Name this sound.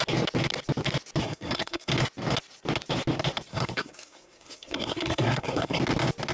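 file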